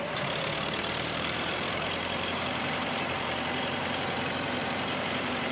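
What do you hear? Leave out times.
Landini tractor's diesel engine running steadily under way, heard from the driver's seat.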